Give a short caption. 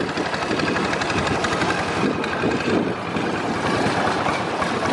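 Engine of a wooden long-tail motorboat running steadily under way, a fast, even chugging.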